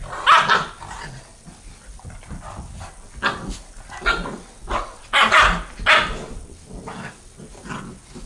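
Newfoundland mother and puppy play-fighting, with a run of short barks, about eight in all. The loudest come close together about five to five and a half seconds in.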